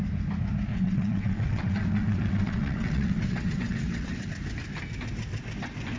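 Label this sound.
train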